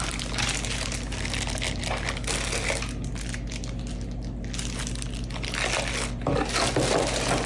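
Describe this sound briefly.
Cardboard box and plastic wrap being handled during an unboxing: irregular crinkling of plastic film, rustling and tearing of cardboard, and small knocks of flaps and parts being set down.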